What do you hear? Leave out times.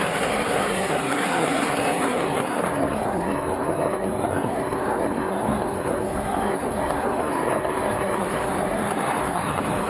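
Steady rushing wind buffeting the camera's microphone during a descent under an open parachute canopy.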